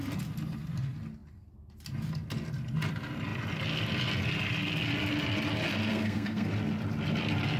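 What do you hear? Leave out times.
Small electric motor of a battery-powered toy train whirring, in two long runs.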